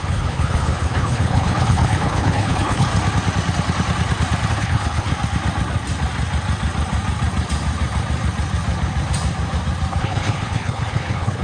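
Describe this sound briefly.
Công nông farm truck's single-cylinder diesel engine chugging steadily as the truck drives along under a full load of crushed stone.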